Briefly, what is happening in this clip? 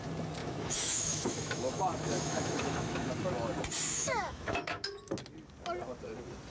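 15-inch-gauge steam locomotive, a half-scale replica of an Indian ZB class engine, hissing steam.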